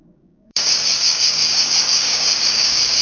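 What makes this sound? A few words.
cicada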